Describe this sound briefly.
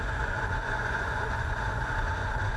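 Motorcycle engine running steadily while riding at town speed, mixed with a heavy wind rumble on the bike-mounted camera's microphone.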